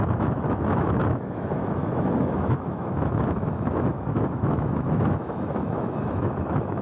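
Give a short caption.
Motorbike riding along, with steady engine and road noise and wind buffeting the microphone.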